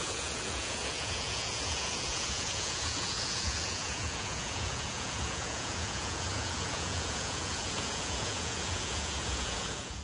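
Fountain jets splashing into a pool: a steady rush of falling water that cuts off suddenly near the end.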